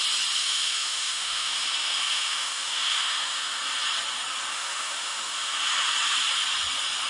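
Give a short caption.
Fengda airbrush spraying paint in two long spells of steady hiss.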